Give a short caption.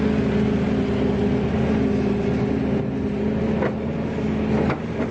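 Kato crawler excavator working from inside the cab: the diesel engine and hydraulics run under load with a steady tone that shifts in pitch as the arm moves. Scattered clanks and knocks come as the bucket scrapes and drops soil.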